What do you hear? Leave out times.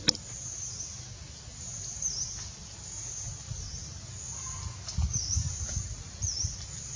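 Outdoor ambience.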